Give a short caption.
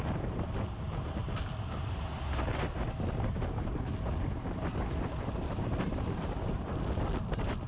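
Wind rushing over the microphone of a camera riding on a racing bicycle, a loud steady roar with a faint constant hum underneath and a few brief ticks.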